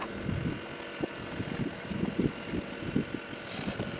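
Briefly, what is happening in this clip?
An engine runs steadily.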